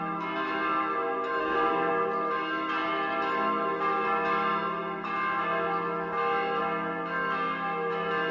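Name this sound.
church bell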